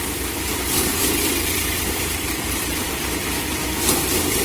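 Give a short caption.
Tractor engine running steadily under load, driving a Dasmesh paddy thresher through its shaft. The threshing drum whirs as bundles of paddy are fed in, and the whole makes a continuous heavy drone with a fast low pulse.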